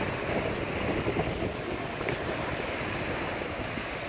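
Wind-driven lake waves breaking on the shore and washing over a flooded dock, with wind buffeting the microphone.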